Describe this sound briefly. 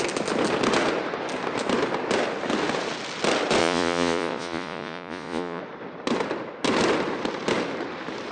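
Many fireworks going off at once.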